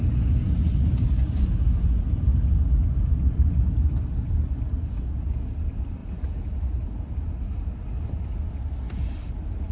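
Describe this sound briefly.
Car driving on city streets: a steady low rumble of engine and road noise.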